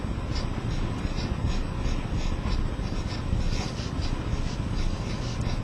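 Marker pen writing on a white surface: a run of short, quick scratchy strokes over a steady hiss.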